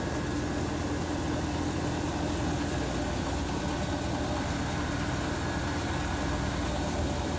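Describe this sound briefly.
Tractor-driven threshing machine running steadily under load while crop is fed in. A constant, loud mechanical drone with a few steady tones from the engine, belt and threshing drum.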